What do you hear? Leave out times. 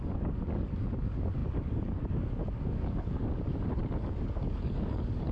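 Honda XR150 motorcycle riding through traffic: a steady engine note mixed with wind rush on the camera mic.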